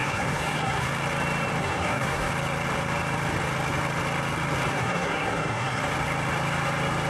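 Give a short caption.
Onboard engine of an Aust-Mech ADOG drive-over grain hopper running steadily while its hydraulics are worked.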